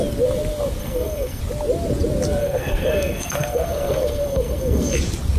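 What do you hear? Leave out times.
Birds calling faintly: many short, soft, overlapping calls that rise and fall, repeating over and over.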